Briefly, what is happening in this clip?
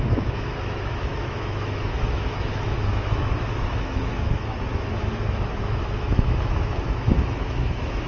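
A Yamaha scooter being ridden slowly over brick paving: a steady low rumble of its engine and wind on the microphone, with a few faint knocks.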